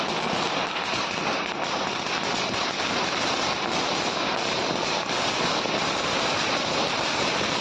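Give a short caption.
A long string of firecrackers going off in a rapid, unbroken chain of bangs.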